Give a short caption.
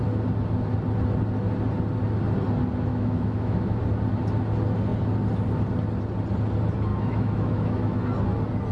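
Steady cabin noise of a Boeing 767-300 taxiing on the ground, its jet engines running at low power with a constant low hum.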